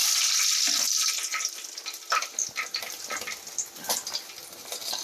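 Green chilli dropped into hot oil with whole spices in a kadai, sizzling loudly at once, then settling into a quieter sizzle with scattered crackles and pops.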